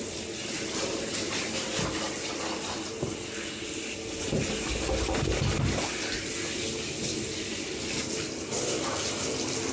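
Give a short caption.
Water running steadily from a tap while a puppy is bathed.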